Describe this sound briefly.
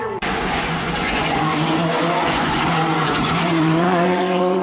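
Rally car engines at full effort: a Renault Clio rally car's engine falls in pitch as it lifts off and slows for a corner.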